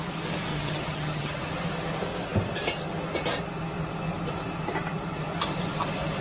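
Stir-frying in a wok over a high gas flame: steady sizzling and burner noise under a steady low hum, with a metal ladle knocking and scraping against the wok a few times, the sharpest knock about two and a half seconds in.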